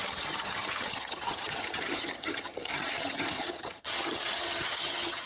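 A plastic snack packet crinkling and rustling as it is handled and eaten from, with crunching mixed in; it breaks off briefly about three and a half seconds in.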